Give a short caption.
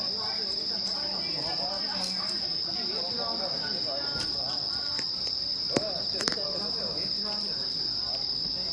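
Crickets chirring in one steady, unbroken high-pitched drone.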